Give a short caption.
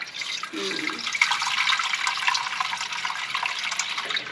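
Standing water from a kitchen sink drain line clogged with grease, running out of the slowly opened pipe into a shallow pan.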